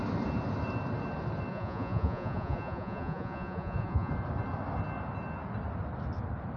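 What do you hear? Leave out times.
Rumble of a freight train's last auto-rack cars rolling past and fading away.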